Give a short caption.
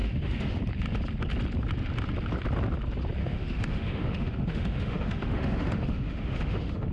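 Mountain bike riding down a dirt trail: loud, steady wind buffeting on the microphone with tyre rumble underneath, and frequent short rattles and knocks from the bike over rough ground.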